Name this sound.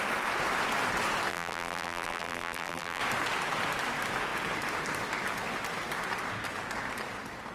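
audience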